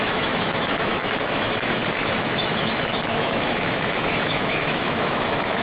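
Steady outdoor hiss from the nest-cam microphone, dotted with faint scattered ticks and a few faint high chirps about two and a half seconds in. No call from the eagle.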